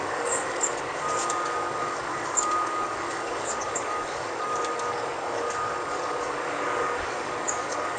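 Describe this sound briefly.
Distant heavy earthmoving machinery, a dump truck and a bulldozer, running with a steady drone while the truck tips its load, with small birds chirping many times.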